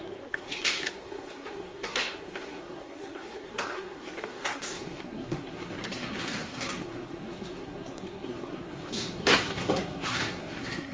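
Eating a crisp salad of lettuce, apple and chicken: scattered crunching and chewing with light clicks of a metal fork against the ceramic bowl, the loudest crunch about nine and a half seconds in. A faint steady hum runs underneath.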